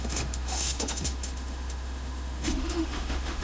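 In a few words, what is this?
car engine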